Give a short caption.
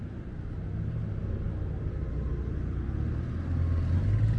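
Street traffic: motor vehicles pass close by with engines running.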